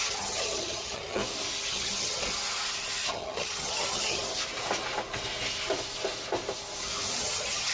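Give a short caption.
Vacuum cleaner running steadily with a rushing hiss, its hose nozzle dragged over a bare ribbed steel van floor. Scattered clicks and rattles come from debris being sucked up the hose.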